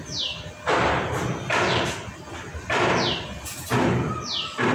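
Four loud bangs, sharp at the start and dying away over about half a second each. Between them, a bird repeats a short falling whistle.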